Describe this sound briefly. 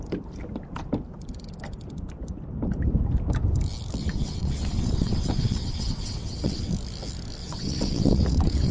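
Wind rumbling on the microphone and water sloshing around a kayak.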